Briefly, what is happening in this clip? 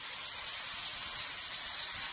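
BOPP packing-tape slitting and rewinding machine running steadily, a constant high-pitched hiss and whir as the film is slit and wound onto rolls.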